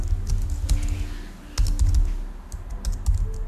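Typing on a computer keyboard: irregular keystrokes as a short sentence is typed, over a low rumble.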